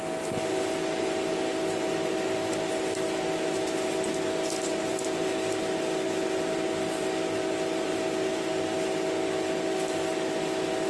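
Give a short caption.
Steady mechanical room hum holding several fixed tones.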